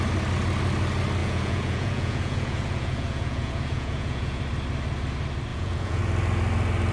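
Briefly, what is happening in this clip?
John Deere 4020's six-cylinder diesel engine idling steadily.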